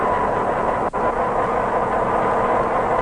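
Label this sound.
diesel railcar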